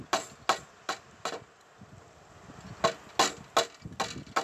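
A wood chisel being struck in a steady run of blows, about two to three a second, chopping into a wooden beam to cut a joint. The blows stop for about a second and a half midway, then resume.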